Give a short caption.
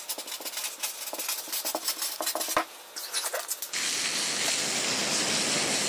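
A frying pan of hot dogs over an open wood fire, sizzling hard as the pan flares up in flames.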